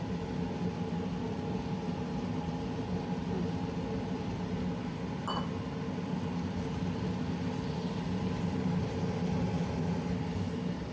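Vegetables frying in a hot stainless steel pan on an induction cooktop: an even sizzling hiss under a steady hum with several held tones, and one short knock about five and a half seconds in.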